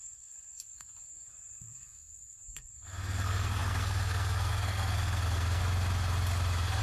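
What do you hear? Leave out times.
Steady low drone of a vehicle's running engine heard from inside the cab.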